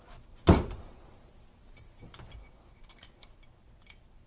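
Small metal clicks and taps from handling a Weber 32/36 carburetor body while its primary throttle plate and shaft are fitted, with one sharp louder knock under a second in and fainter clicks after.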